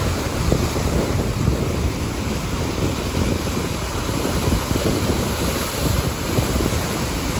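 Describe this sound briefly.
Strong sea wind buffeting the microphone in gusty low rumbles, over surf breaking and washing across shore rocks.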